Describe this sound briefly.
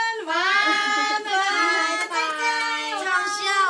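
Young women singing without accompaniment in long, held notes that glide in pitch.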